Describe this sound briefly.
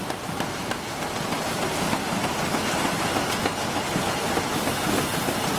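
CLC-AFG 2600B automatic folder gluer running, its belts and rollers carrying corrugated carton blanks through.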